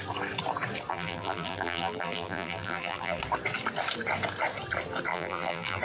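Capybara biting and chewing watermelon from a hand: fast, wet crunching, several bites a second.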